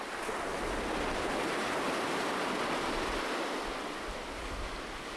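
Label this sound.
ocean waves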